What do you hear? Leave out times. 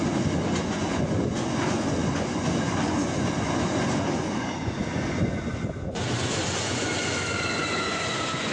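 Loaded container wagons of a freight train rolling past close by, their wheels rumbling and clattering steadily over the rails.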